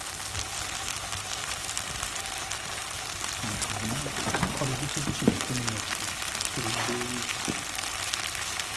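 Chunks of meat sizzling in a hot frying pan over a rocket stove: a steady, dense hiss with many small crackles and pops.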